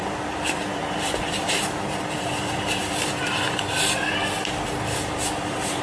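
Sheet of origami paper handled and folded by hand, with light rustles and crinkles and a sharp crackle about four and a half seconds in, over a steady low hum.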